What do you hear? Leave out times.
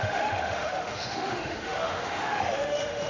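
Futsal ball being kicked and bouncing on an indoor court, with players' voices calling out, echoing in a large hall.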